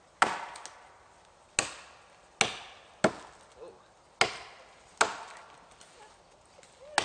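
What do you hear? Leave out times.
Axe chopping into the trunk of a standing ironwood tree.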